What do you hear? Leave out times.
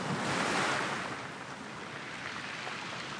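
Ocean waves washing on a shore.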